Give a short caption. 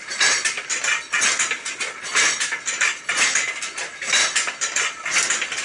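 Maina automatic handloom weaving, its wooden and metal parts making a steady rattling clatter.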